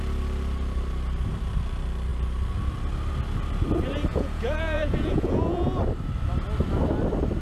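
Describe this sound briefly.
Motor scooter engine speeding up under way.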